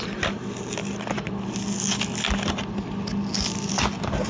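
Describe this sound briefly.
A cardboard-and-plastic toy box being handled: scattered rustles, scrapes and sharp clicks of fingers on the packaging and the phone, over a low steady hum.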